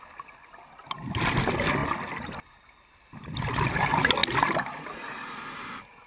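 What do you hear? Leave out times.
Scuba regulator exhaust bubbles heard underwater.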